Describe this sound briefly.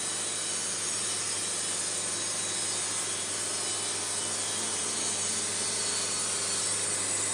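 Wood-Mizer LT70 hydraulic bandsaw mill sawing a cherry log into boards: the band blade cuts through the wood over the steady running of the mill's motor. The sound changes abruptly in tone several times.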